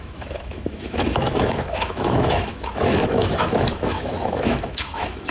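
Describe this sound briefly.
Close-miked biting and chewing of crumbly frozen 'buckwheat ice' chunks.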